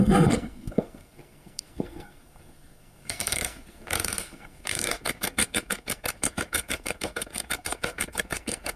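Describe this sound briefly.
Kodak Baby Brownie box camera handled by hand.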